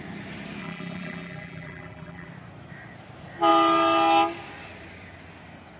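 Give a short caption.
ALCO WDG3A diesel locomotive sounding its multi-tone horn as it approaches: six blasts, short and long.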